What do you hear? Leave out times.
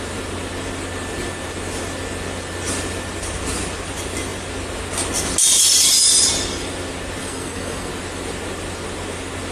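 Cable extruder machinery running with a steady low hum and drone.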